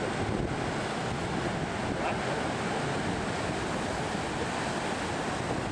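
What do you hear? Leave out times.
Heavy ocean surf breaking and churning over volcanic rocks, a steady wash of crashing waves and foam with no pauses.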